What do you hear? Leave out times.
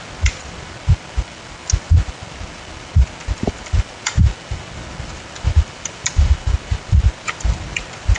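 Computer keyboard being typed on: faint, irregular key taps.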